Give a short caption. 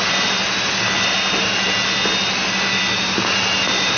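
Steady mechanical hum and hiss with a low drone, with a few faint clicks.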